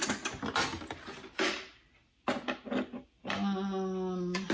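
Hard plastic toy parts (hollow tubes and a round base) knocking and clattering as they are picked up and handled, with one sharp knock about one and a half seconds in. Near the end a steady low hum lasts about a second.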